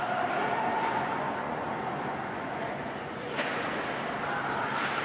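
Live ice hockey play in a rink: a steady din of skates on the ice with voices calling out, and a sharp knock about three and a half seconds in and another near the end.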